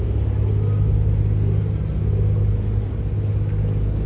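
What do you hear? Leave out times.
Harbour ferry's engine running with a steady low drone, heard on board over a hiss of rushing water.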